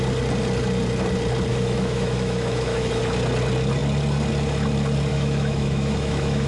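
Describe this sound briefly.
Vintage 1961 Johnson Seahorse two-stroke outboard motor running steadily, pushing the jon boat along.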